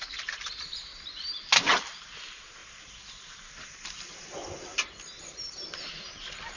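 Small birds chirping in the background at a lakeside, with a brief loud rustle about one and a half seconds in and a sharp click a few seconds later.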